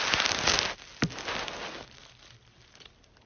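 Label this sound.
crinkling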